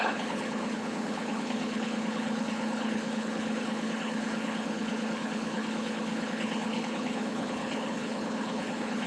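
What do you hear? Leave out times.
Kubota B2301 compact tractor's three-cylinder diesel engine idling steadily.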